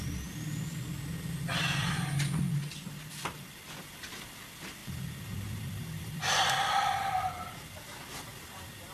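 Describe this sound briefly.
A man's voice talking off-camera, muffled and indistinct, in two stretches.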